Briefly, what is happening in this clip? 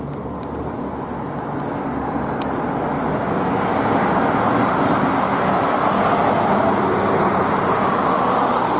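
Road traffic: cars passing on the street, the tyre and engine noise swelling and easing as they go by.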